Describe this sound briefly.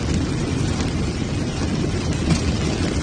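Steady low rumble inside a car driving through a flooded street: engine and floodwater washing against the car.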